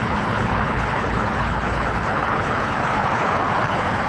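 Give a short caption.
Steady engine noise: a continuous low hum under an even, broad rush, with no break or change in level.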